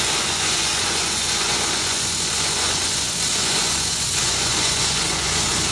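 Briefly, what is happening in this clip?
Electric arc welding a steel wheel centre into a tractor rim: the steady, continuous crackling sizzle of the arc as a bead is run around the joint.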